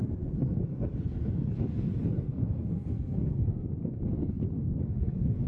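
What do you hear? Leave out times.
Wind buffeting the microphone, a steady low rumble.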